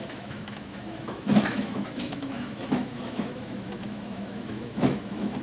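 Computer mouse clicking: four quick double clicks spread through, with a few duller knocks, the loudest about one and a half seconds in, over a low steady hum.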